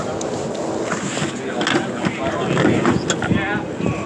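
A sharp click about two seconds in, with a few smaller ticks, from a golf cart being boarded and made ready to drive. Faint voices sit in the background.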